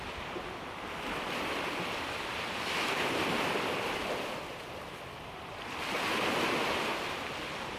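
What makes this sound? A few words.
sea waves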